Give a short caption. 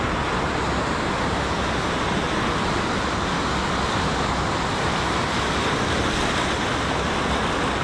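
Steady rushing noise of surf washing in over shoreline rocks.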